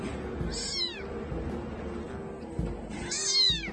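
Very young kitten meowing twice, high-pitched cries that fall in pitch; the second is louder and longer.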